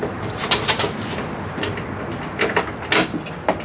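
A few scattered light clicks and taps from hand-fitting a bolt and washer into a transmission cooler's lower mounting bracket.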